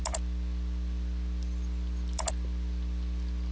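Two quick double clicks of a computer mouse, about two seconds apart, over a steady low hum.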